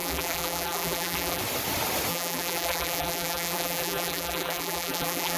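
Heavy tropical rain pouring steadily, with strong wind: a constant, even rushing noise.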